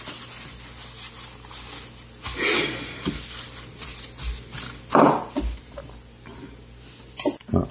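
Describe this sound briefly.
Tissue paper rustling and rubbing as a Ronson gas lighter is wiped dry.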